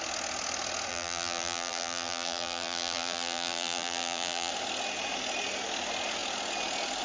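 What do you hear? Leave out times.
Swaraj 963 FE tractor engine working under load, pulling a super seeder whose rotor is working through paddy stubble.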